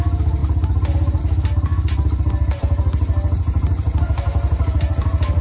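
Yamaha Scorpio 225's single-cylinder four-stroke engine idling with an even, rapid pulsing beat while its carburettor is being adjusted; the beat dips briefly about three seconds in.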